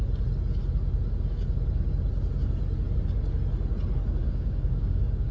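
Steady low rumble of a car's cabin, with a few faint crunches as a crisp lillypilly fruit is bitten and chewed.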